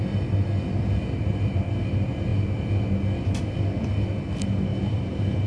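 A steady low mechanical hum, like a motor or fan running, with two faint clicks around the middle.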